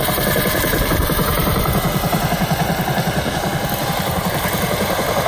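Scale radio-controlled Huey (UH-1) helicopter, carrying an onboard sound system, flying low with a fast, even rotor beat.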